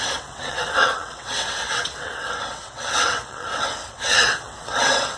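Man breathing hard from the exertion of doing squats, with short, noisy breaths about once a second.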